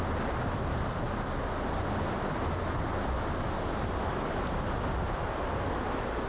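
Steady, loud rush of heavy rain and wind at sea around a sailboat in a thunderstorm, with a deep low rumble underneath.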